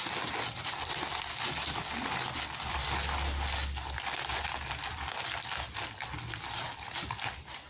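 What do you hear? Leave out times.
Hands rustling a nylon tactical first-aid pouch and crinkling plastic-wrapped dressing packets: a continuous run of small crackles, rubs and clicks.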